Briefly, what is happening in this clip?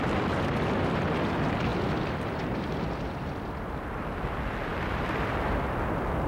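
A loud, deep rumbling roar with no pitch.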